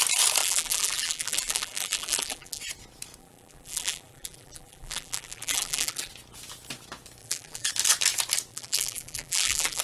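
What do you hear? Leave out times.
Foil trading-card pack wrappers being torn open and crinkled by hand, in several bursts with short pauses between.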